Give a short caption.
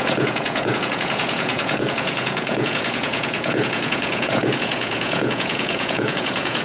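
Miniature hit-and-miss engine (David Kerzel design, 3/4-inch bore, short stroke) catching and running.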